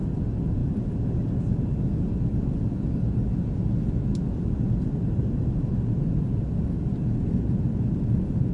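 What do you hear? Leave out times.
Steady low drone of an airliner's jet engines and rushing air, heard from inside the passenger cabin during the climb after takeoff.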